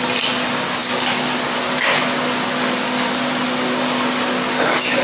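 A steady machine hum holding one pitch throughout, with a few light knocks and clicks scattered through it, the sharpest about two seconds in.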